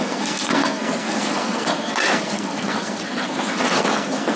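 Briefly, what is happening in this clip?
Cardboard box being slit open along its edge with a blade and its flap pulled back, with irregular scraping, crackling and tearing of cardboard, a few sharper rips standing out.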